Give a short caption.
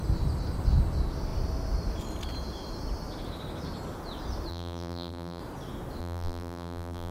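Woodland birdsong: many small birds chirping and twittering over a quiet background.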